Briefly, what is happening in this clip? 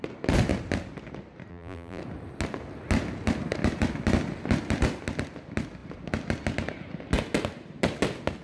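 Fireworks going off all around.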